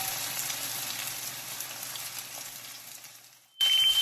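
Cornstarch-coated pork chop sizzling in hot oil in a wok. The sizzle fades and cuts off. Near the end a smoke alarm starts sounding with a high steady beep, set off by the overheated oil.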